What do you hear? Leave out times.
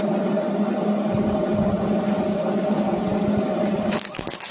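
Metalwork on a steel loader bucket: a steady machine hum.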